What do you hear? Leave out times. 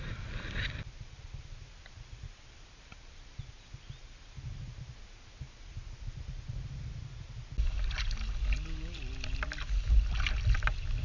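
Kayak paddling on calm water: paddle blades dipping and dripping, with a low wind rumble on the microphone.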